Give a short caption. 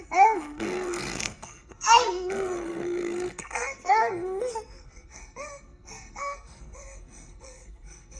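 Baby squealing and babbling in long high-pitched calls with rising squeals.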